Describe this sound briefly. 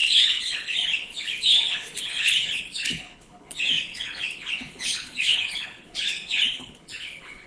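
Budgerigars chattering in short, repeated bursts of squawky chirps.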